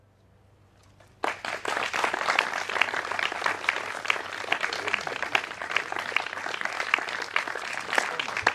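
An audience applauding after a short hush: many hands clapping in a dense, steady patter that starts about one and a half seconds in.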